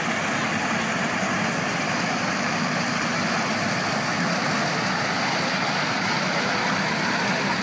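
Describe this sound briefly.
Water gushing from pipe outlets into a stone-walled pool.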